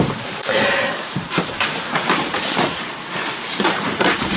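A few light knocks and clicks in a small cabin, the sharpest a single click about half a second in, with more near the end.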